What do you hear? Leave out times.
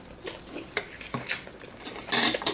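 Chopsticks clicking and scraping against plates at a table.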